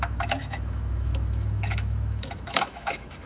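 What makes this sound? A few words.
bulb handling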